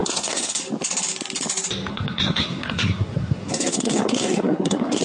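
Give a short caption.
Hand wood carving: a small gouge and chisel cutting and scraping into the wood of a relief panel, a rapid run of clicks and scrapes.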